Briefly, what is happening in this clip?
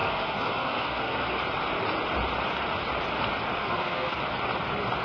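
Large audience applauding, a steady unbroken round of clapping.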